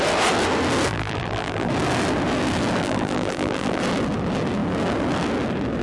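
Lockheed Martin F-35A Lightning II's jet engine at high power during a display pass: a loud, steady rumble with a ragged crackle, easing off slightly near the end.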